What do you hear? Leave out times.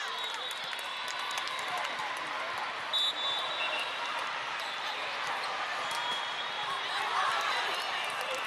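Din of a busy multi-court volleyball hall: many voices chattering and calling out, with sneakers squeaking on the sport-court floor and volleyballs bouncing and being struck.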